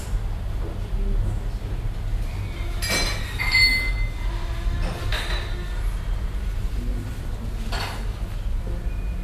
cologne, aachenerstrasse, cafe schmitz
soundmap: köln/ nrw
cafe schmitz, morgens, geschirr geräusche, kaffee zubereitung, hintergrungsverkehr der aachener strasse
project: social ambiences/ listen to the people - in & outdoor nearfield recordings - listen to the people
5 June 2008